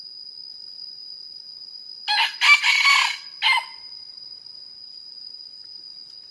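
Red junglefowl rooster crowing once: a short opening note, a longer middle section and a short clipped final note, over a steady high-pitched insect drone.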